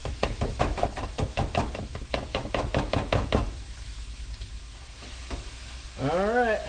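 Raw chicken pieces scraped off a plastic cutting board into a hot frying pan: a quick run of taps and scrapes for about four seconds over a steady sizzle of the chicken starting to fry. A brief vocal sound near the end.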